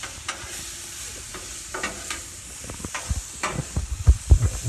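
Fried rice sizzling on a Blackstone flat-top griddle, with metal spatulas scraping and clacking on the steel cooktop as it is stirred. The clacks come thicker and louder in the second half.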